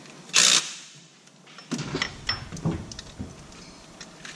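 Hand tools working on the engine under the hood: a short metallic rattle about half a second in, then scattered clicks and knocks.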